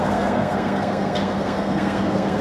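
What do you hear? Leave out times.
Slow-moving diesel freight train: the EMD GP38-2 and GP40-2 locomotives' engines run with a steady low hum, while the wheels and cars add a rumble and scattered sharp clanks and clicks.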